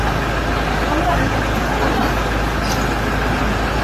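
Steady background hum and hiss, with one faint short sound about two seconds in.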